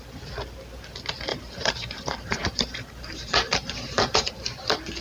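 A deck of oracle cards being shuffled and handled by hand: faint, scattered flicks and snaps of card stock, growing busier and louder a little past halfway.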